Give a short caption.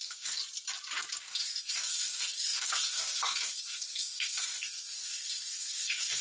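Chopped chillies and spices sizzling in hot oil in a steel kadhai, with a metal spatula scraping the pan.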